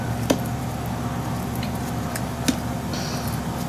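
Snips cutting braided stainless steel hose sleeve: a sharp snip right at the start, a softer one half a second later and another near the end, with faint ticks of wire strands between.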